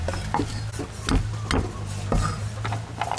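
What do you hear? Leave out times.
Steel cleaver chopping peeled garlic cloves on a wooden chopping block.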